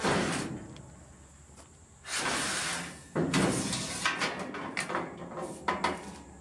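Steel channel-iron loading ramp being slid out of its storage slot under a dump trailer's bed: metal scraping and clanking, with a sharp metal clank near the start and a run of knocks and scrapes over the last few seconds.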